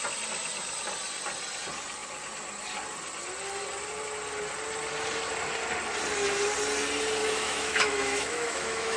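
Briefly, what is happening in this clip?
Diesel engine of a Komatsu WA320-6 wheel loader (Cummins-built) running.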